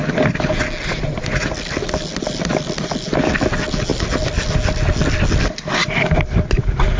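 Handling and wind noise on a chest-worn camera: a steady low rumble with frequent knocks and rustles of jacket fabric as the wearer wades and works a fly rod.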